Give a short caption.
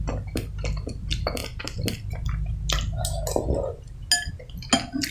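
Metal spoon clinking and scraping against a glass soup bowl in a run of short clinks, with a spoonful of solyanka taken and chewed.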